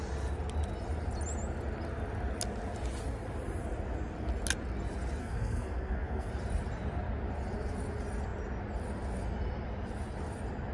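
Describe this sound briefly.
Shallow creek riffle rushing steadily.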